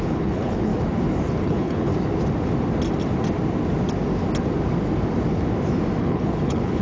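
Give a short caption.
Steady cabin noise of a jet airliner on final approach, heard from a window seat: engine and airflow noise with the flaps extended. A few faint ticks sound over it.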